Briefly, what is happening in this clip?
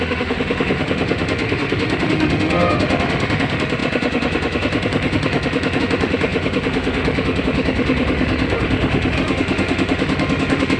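Motorboat engine running steadily under way, a fast, even chugging beat with no change in pace.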